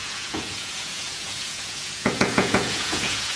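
Metal spoon scooping cream cheese and tapping it off against a metal saucepan of mashed potatoes: a quick run of ringing clinks, about three or four a second, starting about two seconds in. Before and under it, a steady hiss.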